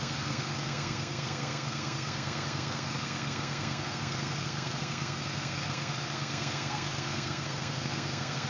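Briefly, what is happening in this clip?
Small engine of a hydraulic rescue-tool power unit running steadily, a loud constant drone with a rapid even pulse, powering the extrication tools.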